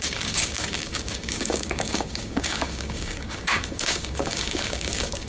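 Crinkly plastic food packaging, the wrapping of the noodles about to be eaten, being handled and torn open: irregular rustling with sharp crackles, the loudest a pair a little under four seconds in.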